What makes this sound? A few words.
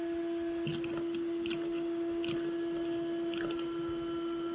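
vacuum cleaner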